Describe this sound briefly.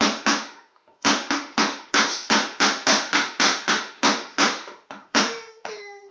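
Two drumsticks beating an upturned plastic tub used as a child's toy drum.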